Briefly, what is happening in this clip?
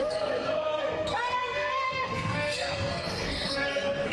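Live basketball play on a hardwood gym floor: a basketball bouncing as it is dribbled, many short high squeaks of sneakers on the court, and players and spectators calling out.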